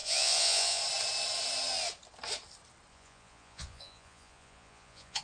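Power drill running for just under two seconds, its whine rising as it spins up and dropping as it stops, followed by a few short knocks.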